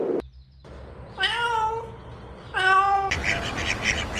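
A cat meows twice, two drawn-out meows about a second apart. About a second before the end, a flock of waterfowl starts up a rapid, rasping run of quacking calls.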